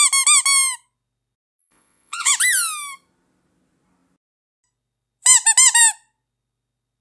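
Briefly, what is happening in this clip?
Rubber squeaky dog toy squeezed again and again: about ten bursts of high squeaks, each burst one to four quick squeaks with short gaps between.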